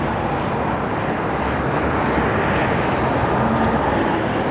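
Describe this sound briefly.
Downtown road traffic on rain-wet streets.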